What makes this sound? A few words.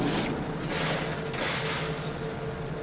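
depth charge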